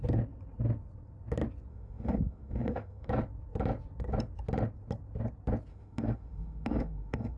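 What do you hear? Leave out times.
Hand-pushed carving gouge cutting into wood, short scraping cuts with light knocks coming in quick, irregular succession.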